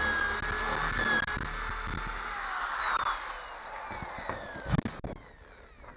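Cordless drill running under load: a steady motor whine whose pitch falls from about one and a half seconds in, then stops about four and a half seconds in.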